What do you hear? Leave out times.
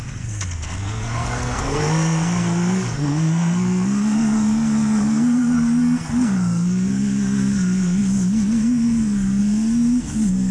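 Yamaha YXZ1000R side-by-side's three-cylinder engine.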